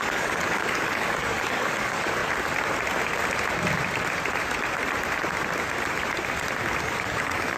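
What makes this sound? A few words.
applause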